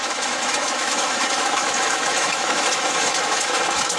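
Dime-sized hailstones striking the car's body and windshield as a few sharp, separate ticks, the loudest right at the start, over the steady hum of the idling vehicle and rain on the glass.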